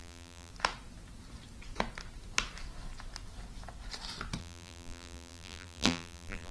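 Handling noise from a packaged sandwich's cardboard box and wrapping as it is opened and a sandwich half is pulled out: scattered light clicks and rustles, with one louder tap about five and a half seconds in.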